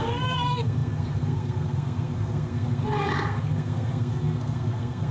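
Kitten meowing twice, a short high call right at the start and another about three seconds in, over a steady low hum.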